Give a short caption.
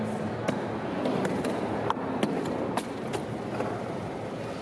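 WCMX wheelchair rolling over skatepark ramps: a steady rolling rumble from the wheels and casters, with a string of sharp clicks and knocks as the chair rattles over the surface.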